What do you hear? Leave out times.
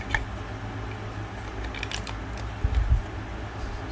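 Scattered sharp small clicks and taps of snap-fit plastic model kit parts being handled, with two dull knocks on the work surface, over a steady low hum.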